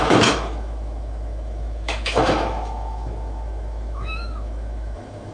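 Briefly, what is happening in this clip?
Cats hissing in short bursts.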